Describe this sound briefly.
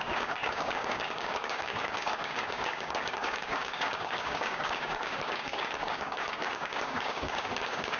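A room of people applauding, with dense clapping that keeps going at an even, loud level.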